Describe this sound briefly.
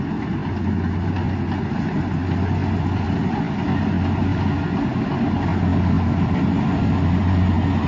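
Kubota DC-70G Plus combine harvester running steadily as it harvests rice.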